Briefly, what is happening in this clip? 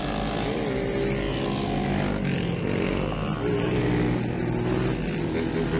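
Several street motorcycles' engines revving up and down over and over as the bikes pass, the riders pulling wheelies. The pitch rises and falls repeatedly, with more than one engine heard at once.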